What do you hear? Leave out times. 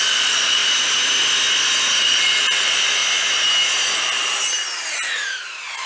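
Circular saw cutting a long board in two passes.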